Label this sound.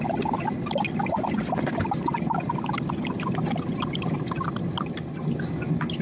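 dripping water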